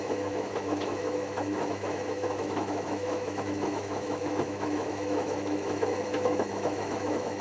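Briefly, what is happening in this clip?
Hoover WDYNS654D washer-dryer's drum turning during the first rinse of a cotton cycle: a steady motor hum over the churn of the wet laundry in the drum.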